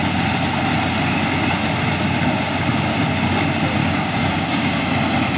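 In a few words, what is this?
combine harvester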